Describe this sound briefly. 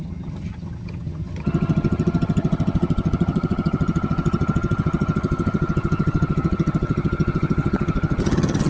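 Low rumble of a vehicle driving, heard from inside the cab.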